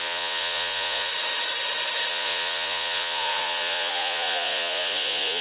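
Bolde Smart Hoover Aquaman wet floor cleaner's suction motor running with a steady high whine, its dirty-water tank inlet covered as a test. From about halfway through, one tone in the whine falls steadily in pitch, and the motor begins to wind down at the very end.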